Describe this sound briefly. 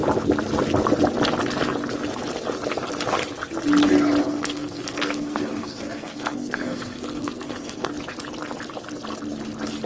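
Tomato broth with spaghetti noodles at a rolling boil in an open enameled Dutch oven, bubbling and crackling continuously over a low steady hum.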